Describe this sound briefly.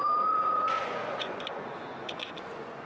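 Tchoukball play in a sports hall.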